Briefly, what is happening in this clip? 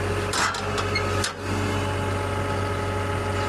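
Diesel engine of a CAT M316D wheeled excavator idling steadily.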